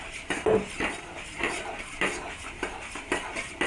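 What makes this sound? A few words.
spoon stirring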